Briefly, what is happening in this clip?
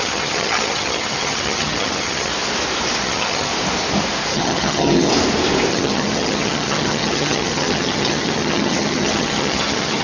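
Steady rain falling.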